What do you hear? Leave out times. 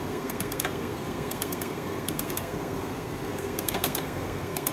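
Computer mouse clicking while working through driver installers: about a dozen sharp clicks at uneven gaps, many in quick pairs, over a steady low background hum.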